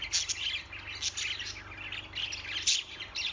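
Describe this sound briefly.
A flock of budgerigars chattering without a break: a dense overlapping mix of quick high chirps and squawks from many birds at once.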